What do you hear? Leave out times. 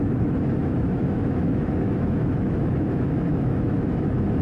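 Cabin noise of a Boeing 737-400 with CFM56 engines on final approach: a steady rush of engines and airflow with a faint steady whine that fades out.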